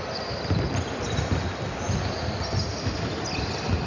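Basketball being bounced on a court during a game: repeated low thuds of the ball at an uneven pace, with short high squeaks of sneakers.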